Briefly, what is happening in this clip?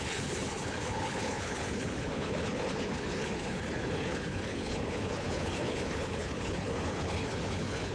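Mixed freight cars of a Norfolk Southern train rolling steadily past, with a loud continuous rumble of steel wheels and clickety-clack over the rail joints and crossing.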